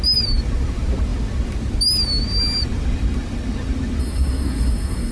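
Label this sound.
bird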